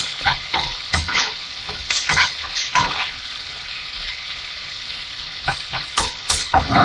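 Diced potatoes and onions frying in a pan with a steady sizzle, while a spatula stirs them, scraping and clicking irregularly against the pan; the stirring gets busier near the end.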